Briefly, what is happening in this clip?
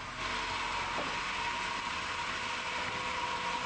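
Sawmill saw cutting a log of red durian wood: a loud, steady, high-pitched rasping that shifts abruptly a few times as the cut goes on.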